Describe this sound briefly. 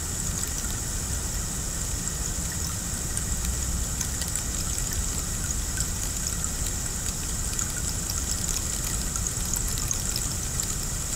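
Tall rainstick standing upright, its fill trickling down inside as a faint, steady hiss of fine patter.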